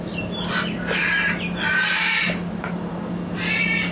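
A bird giving three loud, harsh calls about a second apart, over a steady low hum.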